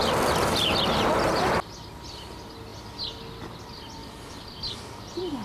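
Small birds chirping repeatedly in short, falling chirps. For the first two seconds a loud rushing noise lies under them and cuts off suddenly, leaving the chirps over a quiet background, with a short falling whine about five seconds in.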